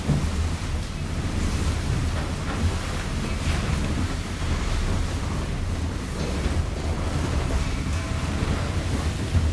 mystery sound from dance workshop